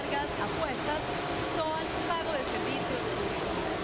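Steady rush of air from the blowers of lottery ball machines, with light balls rattling about inside the clear acrylic chambers. A voice is heard over the noise.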